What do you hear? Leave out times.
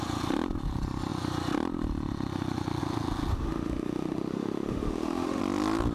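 Small single-cylinder four-stroke pit bike engine running hard at road speed.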